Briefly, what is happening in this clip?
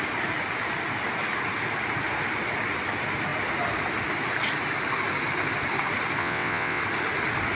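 Ornamental fountain with many water jets falling and splashing into its basin: a steady rush of water.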